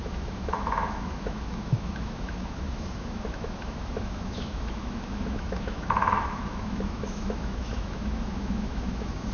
an open space in the forest. winter ambience, a pair of joggers passing by (sony d50)
Suchy Las, Poland